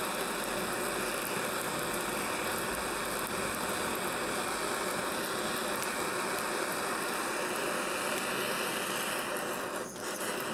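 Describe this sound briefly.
Gas blowtorch flame burning loudly and steadily against a thin fibreglass (GRP) panel. Before it, a faint gas hiss and a couple of clicks.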